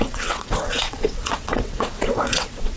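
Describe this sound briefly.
Biting into and chewing a flaky chocolate croissant (brownie chocolat pastry), its crisp layers crunching and crackling in irregular bites.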